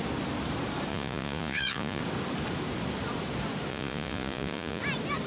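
Large ocean waves breaking heavily in a steady rushing surf. A short high-pitched call cuts through about one and a half seconds in, and a few more short calls come near the end.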